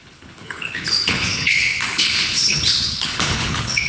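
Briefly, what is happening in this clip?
Table tennis rally: the ball clicking back and forth off the rackets and the table, with short high squeaks of shoes on the sports-hall floor.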